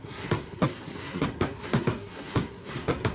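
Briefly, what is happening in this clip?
Fireworks going off.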